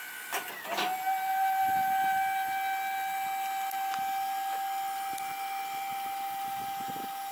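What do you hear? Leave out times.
A small electric motor whining at a steady pitch.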